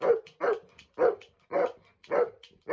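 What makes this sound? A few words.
dog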